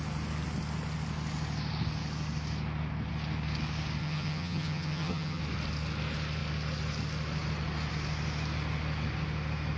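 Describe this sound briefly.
Steady heavy rain falling and pattering on an umbrella held overhead, with wind buffeting the microphone.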